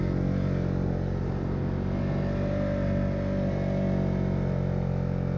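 Polaris four-wheeler (ATV) engine running loud and steady at held revs, driving through snow.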